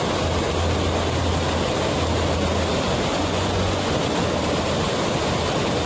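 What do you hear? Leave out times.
Waterfall and stream rushing steadily over rock.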